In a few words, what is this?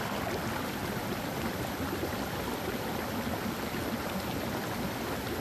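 stream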